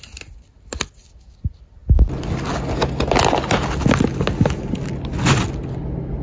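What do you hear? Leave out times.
Plastic backing film being peeled and crinkled off an adhesive pain-relief patch.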